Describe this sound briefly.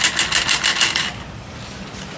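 A shaken cocktail is strained from a metal shaker tin through a fine-mesh strainer into a glass.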